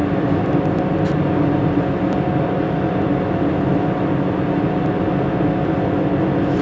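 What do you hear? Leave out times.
Steady mechanical drone with a thin, steady high whine over it.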